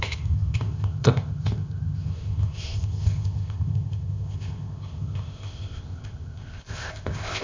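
A stick stirring freshly mixed epoxy resin and hardener in a mixing cup, with light scrapes and taps against the cup's sides that grow busier near the end, over a steady low hum.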